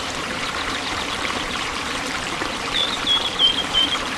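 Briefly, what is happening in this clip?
River water running steadily over shallow rapids, with birds calling over it.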